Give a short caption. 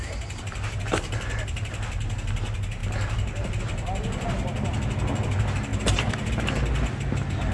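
Mountain bike freewheel hub ticking rapidly while the bike coasts, over a low rumble of tyres rolling on paving and gravel.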